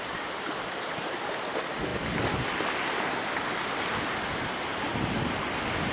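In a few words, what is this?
ocean surf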